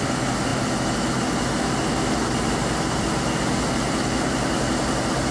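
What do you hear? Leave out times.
Steady drone of running diesel machinery in a harbour tug's engine room, loud and unbroken, with a few steady hum tones in it.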